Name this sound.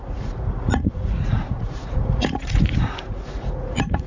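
sledgehammer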